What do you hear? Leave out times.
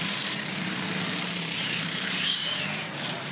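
A pack of junk race cars running laps on a dirt track, their engines making a loud steady drone, with several short sharp noises in it.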